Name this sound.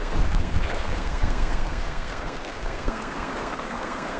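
stream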